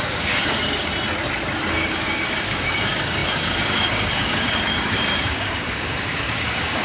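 Steady traffic noise of running vehicle engines, with a low rumble and no single event standing out.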